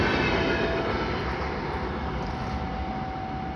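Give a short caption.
Red LHB passenger coaches of an Indian express train running past at speed, their wheels and bogies on the rails making a loud, steady rushing rumble.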